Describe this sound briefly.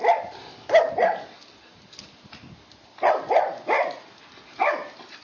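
Dogs barking in three bursts of a few sharp barks each, with pauses between: agitated barking at a swimmer who has gone underwater.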